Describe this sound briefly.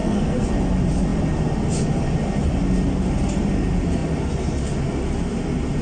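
NEFAZ 5299 city bus heard from inside the passenger cabin: the engine and drivetrain note falls as the bus slows to a stop, holds a steady low idle hum while it stands.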